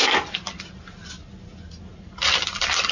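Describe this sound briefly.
A plastic candy-kit packet being cut open with scissors and handled.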